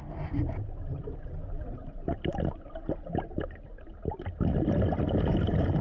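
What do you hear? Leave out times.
Scuba diver breathing through a regulator underwater.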